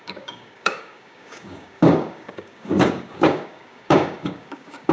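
Steel upper control arm and hand tools being handled on a wooden workbench: about a dozen irregular knocks and clunks, the loudest about two seconds in.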